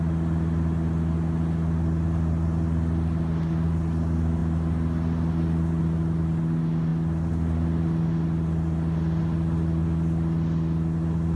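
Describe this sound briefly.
Saab 340's twin General Electric CT7 turboprops heard inside the cabin on the descent to land.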